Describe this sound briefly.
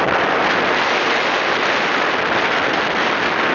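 Steady rush of wind and road noise from riding along a road in an open vehicle.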